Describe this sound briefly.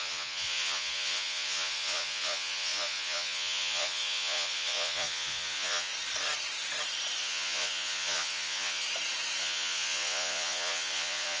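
Electric angle grinder with a sanding disc running against a wooden knife handle, shaping it: a steady motor whine under the hiss of abrasive on wood, which surges unevenly as the disc is pressed on and eased off.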